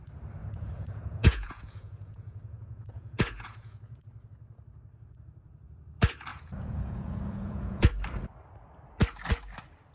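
AR-15-style semi-automatic rifle firing: single shots every two seconds or so, a quick pair, then a rapid string of shots, three or four a second, near the end.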